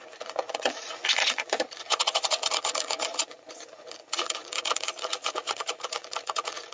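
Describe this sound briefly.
Knife dicing onion and garlic into small pieces: faint, quick taps in runs, with short pauses between.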